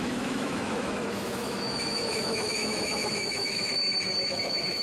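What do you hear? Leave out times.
ER2 electric multiple unit passing close by, its wheels running on the rails with a rush that grows louder as the carriages go past.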